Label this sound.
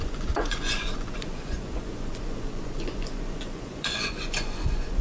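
spoon and bowl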